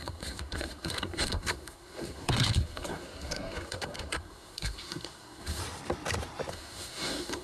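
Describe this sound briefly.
Hands working plastic interior trim and the cabin-filter housing under the glovebox of an Opel Zafira Tourer: irregular clicks, knocks and plastic rattles.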